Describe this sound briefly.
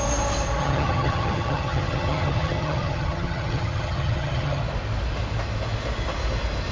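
Double-stack intermodal freight train rolling across a low bridge with a steady rumble, its air horn sounding a chord of several tones.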